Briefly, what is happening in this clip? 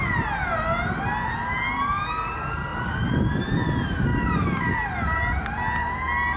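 Fire engine wail siren.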